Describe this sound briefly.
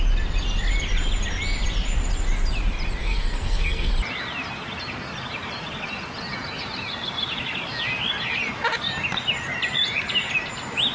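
Songbirds singing together, a steady chorus of many short chirps and trills.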